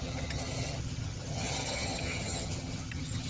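A soft, breathy exhale about a second in, over a faint steady low hum and a few light clicks.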